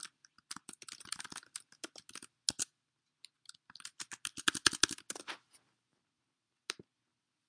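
Typing on a computer keyboard: two quick runs of keystrokes with a short pause between, then one last single click about seven seconds in.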